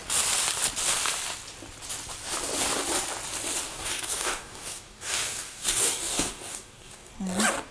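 Rustling and scraping as a cowhide leather handbag is opened and handled and its stuffing is pushed inside to hold its shape, coming in a string of short irregular bursts.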